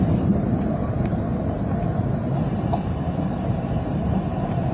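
Steady low rumble of a twin-engine jet airliner's engines climbing out after takeoff.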